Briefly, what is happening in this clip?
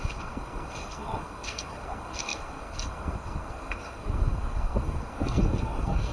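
A golf iron striking the ball on a fairway shot.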